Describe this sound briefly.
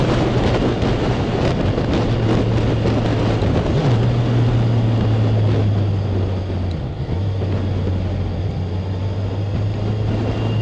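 Kawasaki Ninja 1000 inline-four motorcycle engine running at a steady cruise under heavy wind noise on the microphone.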